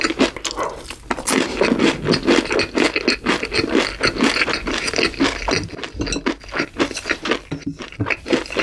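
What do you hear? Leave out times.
A person chewing crispy battered fried chicken feet close to the microphone.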